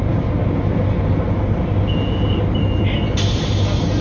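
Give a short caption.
Inside the cabin of a Solaris Urbino 12 III city bus: its DAF PR183 diesel engine runs steadily through a ZF six-speed automatic gearbox, which the uploader describes as wrecked.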